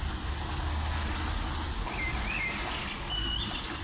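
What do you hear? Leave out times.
Steady rain falling, with a small bird chirping in short bursts several times over it and a low rumble underneath.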